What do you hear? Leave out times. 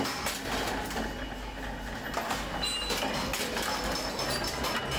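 Flywheel mechanical power press running, its punch striking repeatedly as holes are punched in a steel motorcycle mudguard: a busy, rhythmic metallic clatter over a steady hum.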